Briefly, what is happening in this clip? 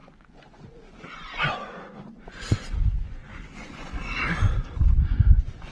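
A climber panting hard close to the microphone as he scrambles up rock, with hands and gear scraping and knocking on the rock.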